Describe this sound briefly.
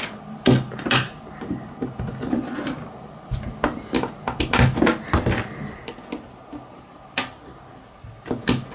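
Kid K'nex plastic pieces and connector rods being clicked and pushed together by hand and knocked against a wooden tabletop.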